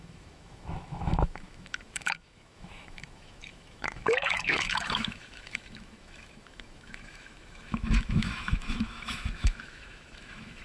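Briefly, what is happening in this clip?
Water splashing and gurgling in irregular bursts as a snorkeler swims at the surface and dips under, with a few sharp clicks between the bursts.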